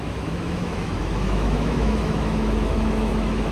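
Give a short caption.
Steady low rumble of vehicle traffic.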